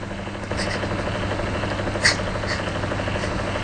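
A steady low hum, with a faint tick about two seconds in.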